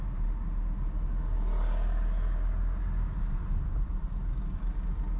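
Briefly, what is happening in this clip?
Car driving at low town speed, heard from inside the car: a steady low rumble of engine and tyres on the road.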